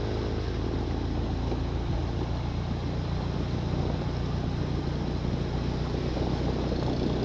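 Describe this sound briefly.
An engine running steadily at an even, low hum, over a haze of background noise.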